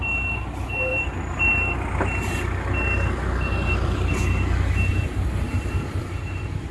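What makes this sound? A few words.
reversing alarm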